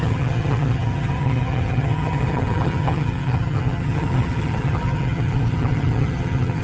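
Cat 320 GC excavator's diesel engine running steadily as the machine works, with a thin whine that holds for a couple of seconds early in the stretch and a few faint knocks.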